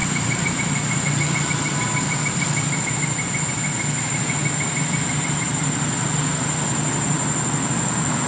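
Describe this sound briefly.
Steady high-pitched drone of forest insects.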